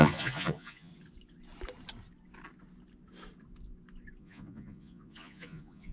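Water splashing and dripping around a small wooden outrigger fishing boat as handlines and fish are hauled in: a short loud splash at the start, then scattered small drips and splashes.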